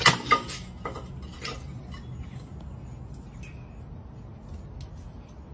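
A plant pot knocked off a bench hits paving stones with two loud clatters within the first second, followed by a few lighter knocks as it settles.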